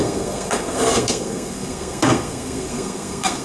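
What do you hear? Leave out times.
Metal ladle tapping and scraping against a metal stockpot while foam is skimmed off simmering pork-bone broth. There are about half a dozen sharp clinks.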